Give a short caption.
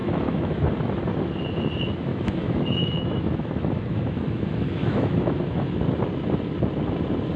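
Motorcycle riding along a road, its engine running under heavy wind noise on the microphone.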